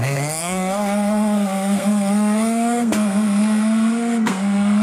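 Renault Mégane coupé rally car's engine pulling out of a hairpin: the revs dip low at the start, then climb and hold high, with two short breaks in the note about three and four and a half seconds in.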